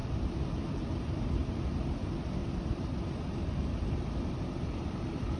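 Steady low rumble of vehicle engines, with a little wind on the microphone.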